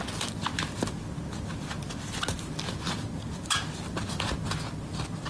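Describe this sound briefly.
Shiba Inu chewing and tearing at a knit fabric-covered toy ball: scattered short crunching and ripping sounds.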